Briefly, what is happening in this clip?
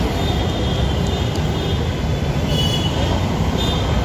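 Steady low rumble of open-air city background noise.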